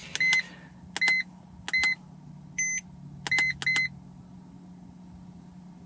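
iCarSoft POR v2.0 OBD2 scan tool beeping as its keys are pressed: six short high beeps over about four seconds, the fourth one higher-pitched, the last two in quick succession. A faint steady low hum lies under them.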